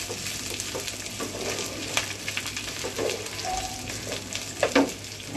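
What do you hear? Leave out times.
Shredded dried fish sizzling in hot oil in a frying pan, stirred with a wooden spatula whose strokes tap and scrape against the pan many times over a steady sizzle.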